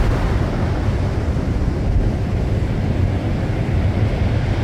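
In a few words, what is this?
ocean waves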